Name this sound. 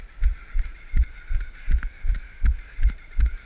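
running footsteps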